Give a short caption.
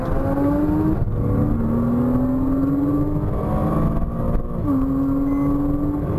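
Porsche Cayman 987.2's 2.9-litre flat-six heard from inside the cabin, revving up again and again under hard acceleration and dropping back with each braking and downshift on a twisty road.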